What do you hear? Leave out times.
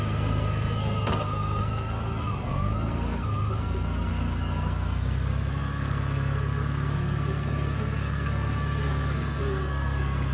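Honda Gold Wing motorcycle's flat-six engine running as the bike rolls off at low speed, with a high steady whine over the engine.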